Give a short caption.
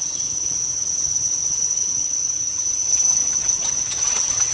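Insects trilling in one steady, unbroken high tone, with faint rustles of footsteps through undergrowth.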